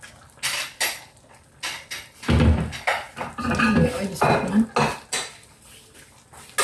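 Metal ladle clinking against a frying pan and a glass serving dish as mung bean soup is ladled out: a series of sharp clinks spread over several seconds.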